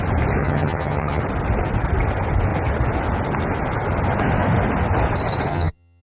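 A small songbird sings a short phrase of quick, high, falling notes near the end, over a faint steady outdoor rush; all sound cuts off suddenly a second later.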